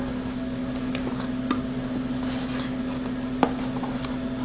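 A few small, sharp clicks and ticks of fingers handling thin wires against a flight controller board, the loudest about three and a half seconds in, over a steady low hum.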